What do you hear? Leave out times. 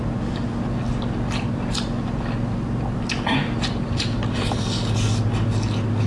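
A person chewing crab leg meat, with soft wet clicks and smacks.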